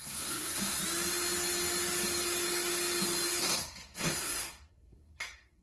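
Cordless drill boring a pilot hole for a blind-bracket screw: one steady run of about three and a half seconds, then a short second burst. A single click follows near the end.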